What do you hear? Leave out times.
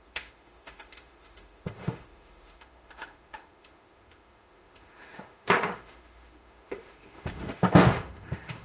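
Scattered clicks, knocks and clatter of metal parts being handled while an Elite Turbo Muin bike trainer is reassembled.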